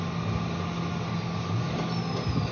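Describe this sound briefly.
A steady low motor hum, like an engine idling.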